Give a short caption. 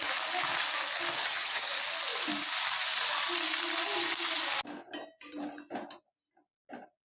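Small mourala fish frying in hot mustard oil in a kadai, a steady sizzle as they are stirred with a metal spatula.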